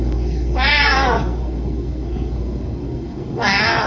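A cat meowing twice, faintly: two short meows, one about a second in and one near the end, each rising then falling in pitch.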